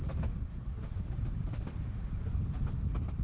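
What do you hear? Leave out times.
Tram running along the track: a loud, steady rumble of wheels on rails, with scattered sharp clicks as the wheels pass over rail joints.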